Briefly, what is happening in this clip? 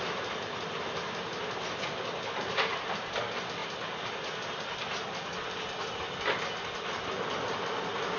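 Ward No. 7 combination turret lathe running under power with no cut being made: a steady mechanical clatter, with a few sharp clicks standing out now and then.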